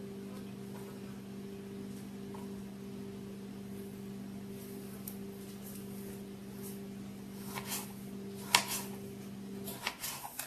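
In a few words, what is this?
hum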